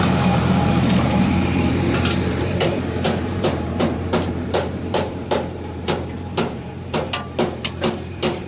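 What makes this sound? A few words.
tractor engine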